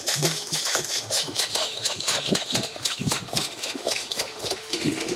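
Hydrogen peroxide pouring from a plastic jerrycan into a plastic drum: an uneven, gushing stream of liquid splashing into the drum.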